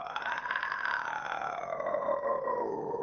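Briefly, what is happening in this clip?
A metal vocalist's vocal fry warm-up: one long, unbroken rattling note from the throat whose vowel slowly shifts.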